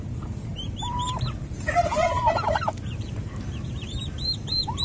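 Newly hatched turkey poults peeping in short, high chirps, with a quick run of peeps near the end. Around the middle comes a louder burst of lower clucking calls from an adult fowl.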